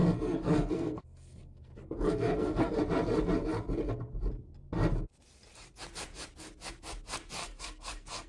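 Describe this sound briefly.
Hand file drawn along the edge of a steel falchion blade clamped in a vise, sharpening it: two long scraping passes.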